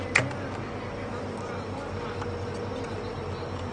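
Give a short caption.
Hands handling the opened plastic housing of a vacuum cleaner.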